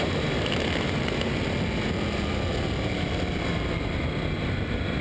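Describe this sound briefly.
Slingshot dragster's engine at full throttle.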